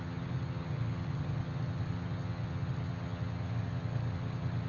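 A steady low hum, with a sharp click near the end.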